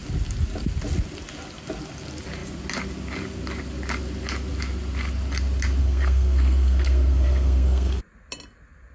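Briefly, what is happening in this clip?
Halved small potatoes and minced garlic sizzling in a frying pan, with a utensil clicking and scraping against the pan as they are stirred.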